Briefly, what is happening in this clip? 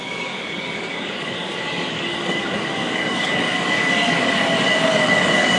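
Metro-North M7A electric multiple-unit train pulling into the station and braking to a stop: wheels on rails growing louder as it draws alongside.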